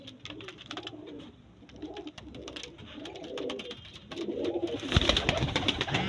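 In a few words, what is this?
pigeon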